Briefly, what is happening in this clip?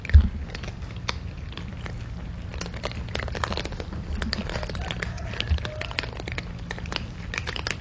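Several cats crunching dry kibble: a dense, irregular crackle of small crunches and clicks from many mouths chewing at once.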